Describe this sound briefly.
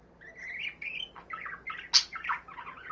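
A budgerigar warbling: a long run of rapid chattering chirps, clicks and short squawks.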